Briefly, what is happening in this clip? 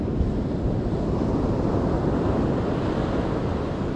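Ocean surf breaking and washing up a sandy beach, swelling and easing with each wave, with wind on the microphone.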